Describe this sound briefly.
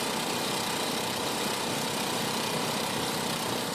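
Outrigger boat's motor running steadily under way, mixed with the rush of wind and water.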